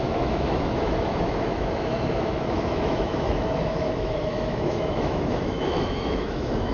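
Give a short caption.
New York City Subway trains moving through an underground station. The wheels rumble on the rails under a long, steady squeal or whine that drifts slightly in pitch.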